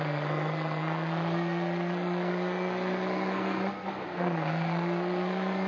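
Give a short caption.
Off-road 4x4's engine revving hard under load as its wheel is driven through a deep mud rut.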